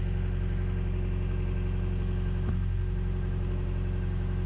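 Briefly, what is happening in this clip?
Toyota pickup truck's engine idling steadily.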